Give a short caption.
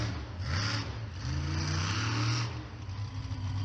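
Monster truck engine revving hard, its pitch climbing and falling again and again with short dips between runs.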